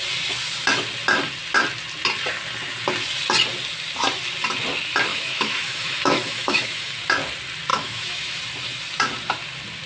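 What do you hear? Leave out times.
Mushrooms and cherry tomatoes sizzling in a stainless steel wok while a metal spatula stirs them.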